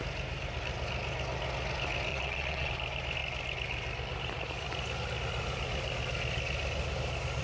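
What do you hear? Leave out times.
Diesel freight locomotives approaching slowly: a steady low engine rumble that grows louder as they near.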